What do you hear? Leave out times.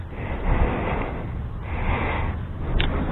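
A person breathing close to the microphone, a series of breaths over a low rumble.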